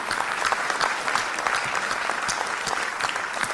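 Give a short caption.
Audience applauding steadily, a dense patter of many hands clapping, saluting a local football team's Coupe de France run.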